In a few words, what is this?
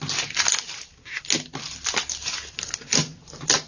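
slime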